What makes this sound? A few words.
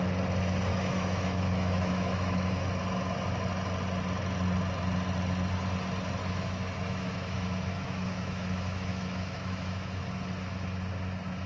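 combine harvester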